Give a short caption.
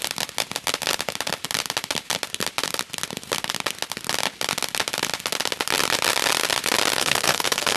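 Smiley Face Fountain ground firework burning, giving a dense, continuous crackle as it sprays sparks.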